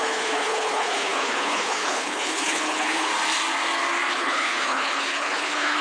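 Several dirt-track stock race trucks' engines running together as the pack laps the oval, a loud steady drone whose pitch drifts only slightly.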